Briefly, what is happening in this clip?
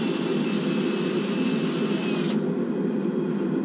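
A steady low roar from a gas forge runs throughout.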